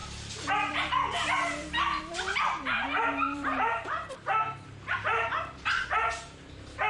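Several small caged dogs barking and yapping over and over, with drawn-out whines between the yaps.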